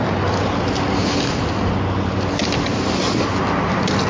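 A steady low mechanical hum, like an engine or machinery running nearby, with a couple of light clicks just past the middle.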